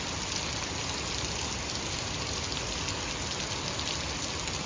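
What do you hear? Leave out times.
Heavy rain pouring steadily onto a grass yard and wet ground: a dense, even hiss with scattered ticks of individual drops.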